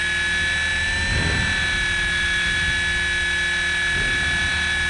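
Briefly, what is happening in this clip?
Electric RC helicopter's motor and gears whining steadily over the rotor noise, heard from a camera on its frame, with wind rumbling against the microphone. The whine dips and rises slightly in pitch a few times as it manoeuvres.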